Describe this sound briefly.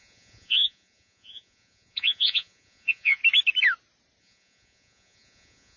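Red-whiskered bulbuls chirping: one sharp high chirp.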